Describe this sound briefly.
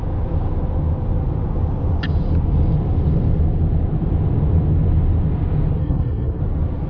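Steady road and engine rumble heard from inside a Honda car's cabin while it drives along a highway.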